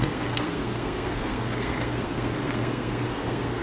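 A cat rubbing its head against a round blow-dryer hairbrush on a bedsheet: faint scratching and small ticks from the bristles over a low steady hum, with a brief louder rustle near the end.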